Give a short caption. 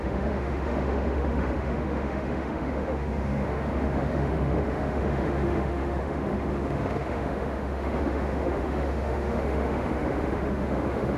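Helicopter flying slowly overhead with a slung load on a long line, its rotor beating steadily.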